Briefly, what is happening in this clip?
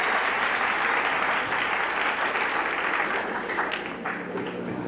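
Theatre audience applauding.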